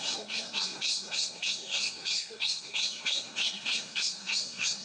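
Baby macaque screaming in a rapid string of short, high-pitched shrieks, about four a second: a distress cry calling for its mother.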